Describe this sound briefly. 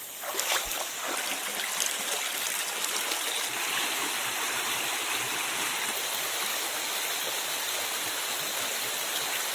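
Shallow jungle stream flowing.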